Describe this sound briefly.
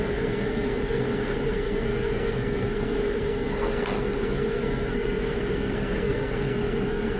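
A steady hum with one held tone, at an even level throughout.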